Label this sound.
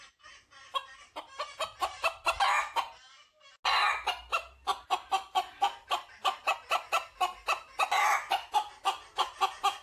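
junglefowl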